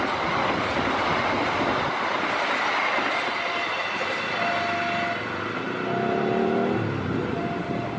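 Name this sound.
train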